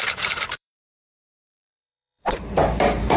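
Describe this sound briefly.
A rapid, irregular run of clicks and taps that stops dead.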